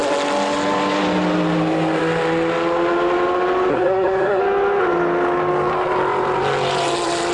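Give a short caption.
Racing car engines at full throttle, each tone climbing in pitch through a gear and dropping back at the shift, several times over.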